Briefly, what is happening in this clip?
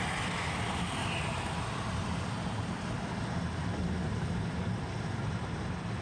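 Steady road and tyre noise heard inside a car cabin at freeway speed, a continuous low rumble under a hiss.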